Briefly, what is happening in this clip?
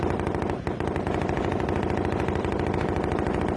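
Heavy automatic gunfire from many weapons firing at once. The shots come so fast and overlap so much that they form a dense, unbroken rattle with no pause.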